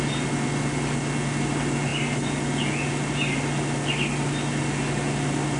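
A steady low hum with quiet room noise, and a few faint, short high chirps between about two and four seconds in.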